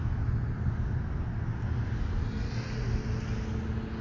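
Steady low mechanical hum with a few faint steady tones over it.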